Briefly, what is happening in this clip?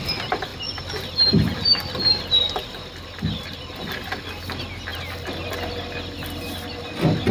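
Dull knocks and thuds from a small boat as a pile of collapsible mesh traps is handled and shifted aboard.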